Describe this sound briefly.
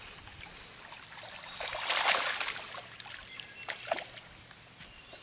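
A hooked bass splashing and thrashing at the lake surface beside a boat.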